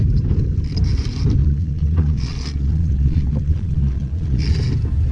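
Wind buffeting the microphone: a steady low rumble, with three brief higher hissing bursts about a half, two and a half and four and a half seconds in.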